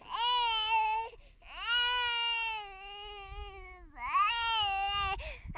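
Toddler crying: four long, high-pitched cries in a row with short catches of breath between, the second the longest at over two seconds.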